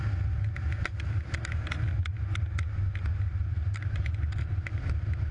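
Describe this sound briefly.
Snowmobile engine running steadily under way, heard from on the machine, with frequent short rattles and knocks as it rides over the snow.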